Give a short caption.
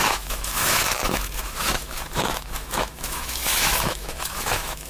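A person biting into and chewing packed humidifier frost: a long run of crisp crunches, some much louder than others.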